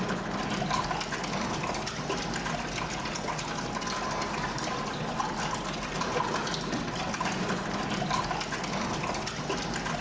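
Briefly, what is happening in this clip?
Water gushing and churning steadily in a bathtub.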